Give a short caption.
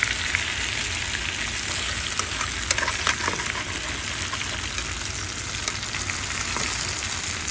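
Curried armored catfish (hassa) sizzling and bubbling in an aluminium pot, with a few light knocks against the pot.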